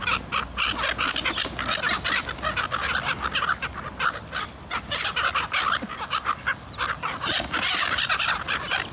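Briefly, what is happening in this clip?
A flock of park birds squabbling over food, mainly black-headed gulls with mallards and pigeons, giving a continuous run of short, harsh calls.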